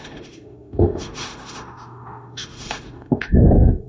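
Handling noises: a knock about a second in, then a plastic bag rustling as a hand rummages through containers inside it, and a heavy dull thump near the end.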